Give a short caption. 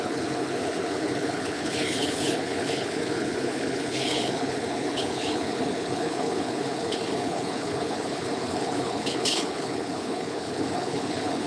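Steady rushing noise from a gas stove heating a wok, broken by a few sharp metal clicks and clinks.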